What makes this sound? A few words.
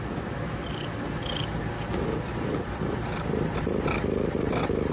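cat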